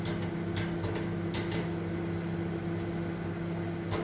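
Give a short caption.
Microwave oven running with a steady hum while popcorn kernels inside start to pop.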